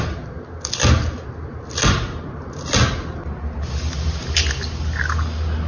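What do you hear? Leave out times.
Crusty French bread being broken and torn apart by hand, the crust crackling.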